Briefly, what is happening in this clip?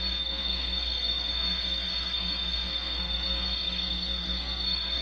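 Steady electrical mains hum with a thin, high whine over it, unchanging, with no other sound.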